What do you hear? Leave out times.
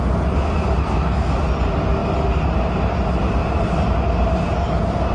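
WMATA Metrorail Breda 3000-series subway car running between stations, heard from inside the car: a loud, steady rumble of wheels on rail with faint steady tones above it.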